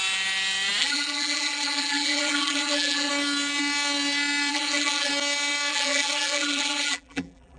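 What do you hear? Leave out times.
Cordless drill driving a bit into the truck's sheet-metal body to make a ground point.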